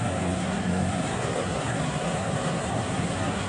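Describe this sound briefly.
Kubota DC70 combine harvester's diesel engine running steadily with a constant low drone, the tracked machine bogged down and crawling through deep mud.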